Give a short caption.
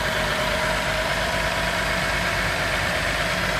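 Boat's inboard diesel engine idling steadily just after a cold start, heard close up at the open engine hatch.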